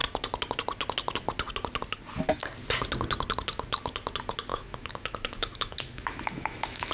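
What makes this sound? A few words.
ASMR clicking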